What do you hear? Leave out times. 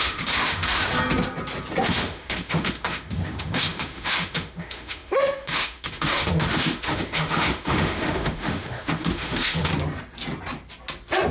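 Boxer dog in a tantrum, digging and pawing frantically at its bedding and the tray of a wire crate.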